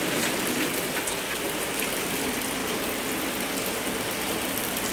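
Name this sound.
rain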